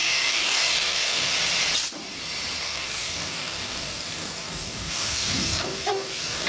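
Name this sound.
steam locomotive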